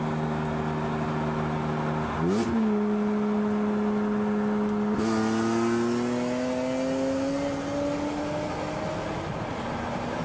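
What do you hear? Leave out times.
A car engine pulling hard at highway speed over heavy wind and road rush.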